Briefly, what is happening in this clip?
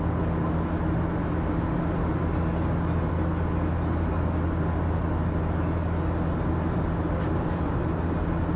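Steady cabin drone inside a Boeing 737-800: the hum of the engines and air systems at a constant level, with a low hum and a faint steady whine.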